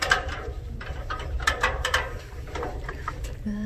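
A damp microfiber cloth rubbing against the plastic and metal of a beam scale in short wiping strokes, in two main bursts about a quarter second in and around two seconds in, over a steady low hum.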